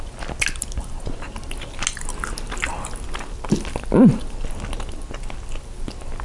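Close-miked chewing of rotisserie chicken meat: soft wet mouth clicks and smacks, with a short low hum that falls in pitch about four seconds in.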